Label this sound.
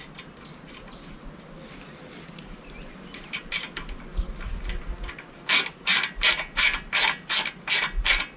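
ratchet wrench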